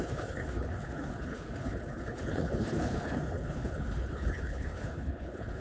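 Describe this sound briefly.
Wind buffeting the microphone over open sea.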